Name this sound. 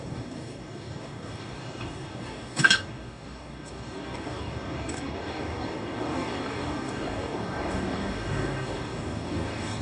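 metal tools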